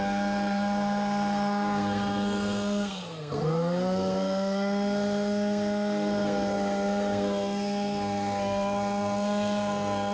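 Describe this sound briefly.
Shindaiwa 25cc two-stroke brush cutter engine held at full throttle with a steady high-pitched drone.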